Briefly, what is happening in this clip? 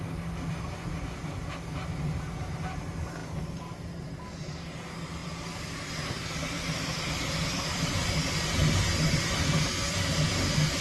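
Steady mechanical running noise over a low hum, growing slowly louder.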